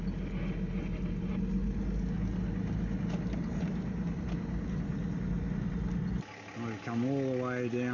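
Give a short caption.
Steady engine and road drone of a 60 Series Toyota LandCruiser driving on a snowy, icy mountain road, heard from inside the cabin.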